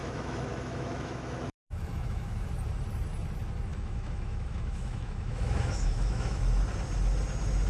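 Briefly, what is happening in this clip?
Loaded goods truck's diesel engine and road noise heard from inside the cab while driving on the highway, a steady running drone.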